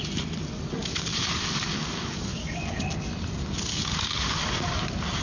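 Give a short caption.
Hands crushing a compacted block of dry red dirt, giving crisp crunching and crackling with grains trickling off.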